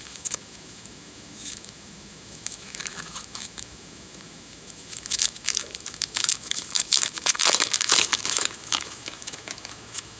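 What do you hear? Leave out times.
Hands squeezing and kneading soft clay into slime, giving bursts of dense sticky crackling and popping.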